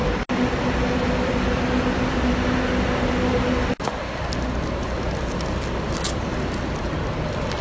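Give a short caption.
Traffic noise at a bus bay.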